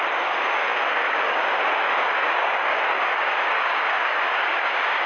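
Steady rushing hiss of surf breaking and washing along the shore.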